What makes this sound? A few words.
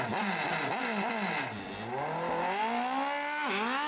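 race car engine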